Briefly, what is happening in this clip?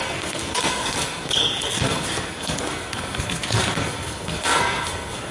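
Badminton rackets striking a shuttlecock in a rally.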